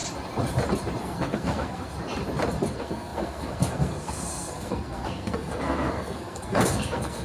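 Moving train heard from inside the carriage: a steady rumble of wheels on rails with irregular clacks, getting louder for a moment about six and a half seconds in.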